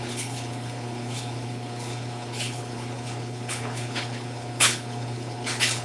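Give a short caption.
A steady low electrical hum, with faint short clicks and ticks scattered irregularly over it.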